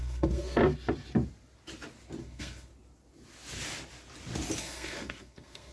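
A thin fibreboard sheet set down on a wooden workbench: a sharp knock, then a few lighter knocks and taps over the next couple of seconds, followed by two soft rubbing sounds about three and a half and four and a half seconds in.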